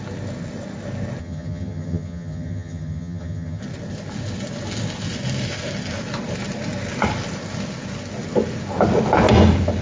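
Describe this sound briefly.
Beaten egg sizzling softly in a nonstick frying pan as the omelette sets, with a few sharp knocks and scrapes.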